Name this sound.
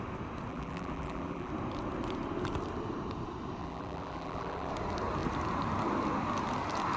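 surf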